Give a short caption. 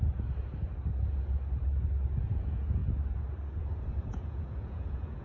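Wind buffeting the microphone.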